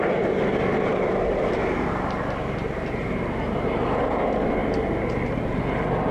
coastguard heliocopter flies overhead - UR always going to be cooler by the sea
sounds of the seaside